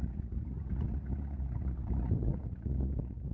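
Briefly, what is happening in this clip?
M29 Weasel's Studebaker six-cylinder flathead engine idling steadily.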